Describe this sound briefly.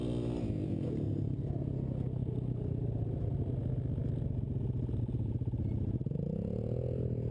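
Small ATV (quad bike) engines running.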